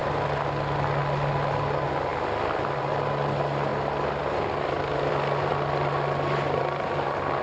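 AgustaWestland A109 twin-turbine helicopter hovering low: steady rotor and engine noise with a faint steady whine.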